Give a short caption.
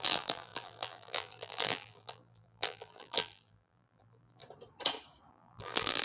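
Corded electric demolition hammer breaking rock, running in long stretches of rapid hammering.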